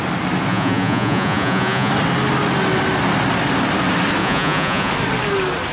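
Jeep Wrangler TJ's engine running as it crawls through mud and puddles, its tyres splashing through the muddy water. The sound grows louder as the Jeep comes close and eases off near the end.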